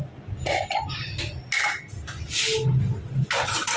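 A jar of ginger-garlic paste being opened and handled on a kitchen counter: a few short knocks and clicks of the jar and its lid, then some brief scraping noises.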